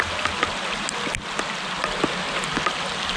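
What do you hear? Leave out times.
Light rain: scattered raindrops tapping close by as sharp, irregular ticks over a soft, steady hiss of rain falling on the pond.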